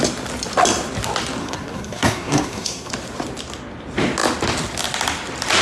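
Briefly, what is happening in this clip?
Box cutter slicing through the packing tape on a cardboard box.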